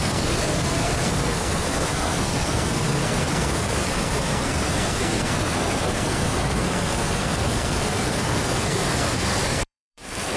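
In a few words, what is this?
floodwater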